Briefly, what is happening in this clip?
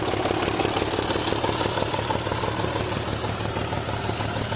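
ČD class 749 'Bardotka' diesel locomotive working under power with a passenger train.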